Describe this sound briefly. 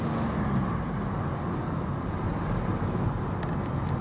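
Car driving along a road, heard from inside the cabin: steady engine and tyre noise.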